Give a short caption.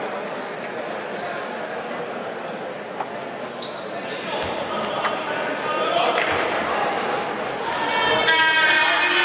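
Basketballs bouncing on a hardwood court amid a babble of voices, echoing in a large sports hall.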